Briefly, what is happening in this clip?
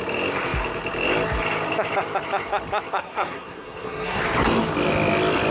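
Vespino moped's small two-stroke engine running and being revved after starting.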